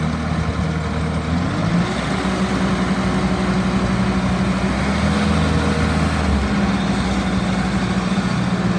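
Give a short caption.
Bobcat S530 skid steer loader's diesel engine running as the machine drives.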